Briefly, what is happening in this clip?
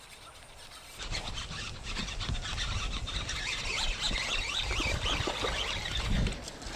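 Fishing reel being cranked close to the microphone during a retrieve.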